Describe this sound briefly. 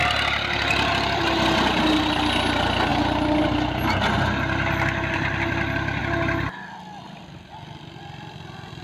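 Farm tractor's diesel engine running steadily under load while pulling a seed drill.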